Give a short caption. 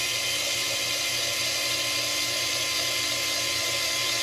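8-inch linear actuator's electric motor and gear drive whining steadily as it moves its rod.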